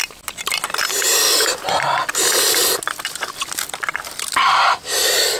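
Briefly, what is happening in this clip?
A person eating raw oyster, with a series of loud slurps and sucking breaths through the mouth and small wet clicks in between.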